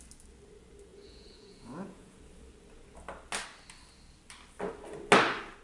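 Rustling and handling noise close to the microphone as a person leans in and handles a laptop charger and its cable. There are a few short bursts, the loudest near the end, and a brief rising squeak about one and a half seconds in.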